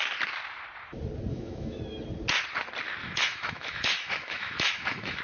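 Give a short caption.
Semi-automatic .22 LR shots from a Smith & Wesson M&P 15-22 blowback rifle.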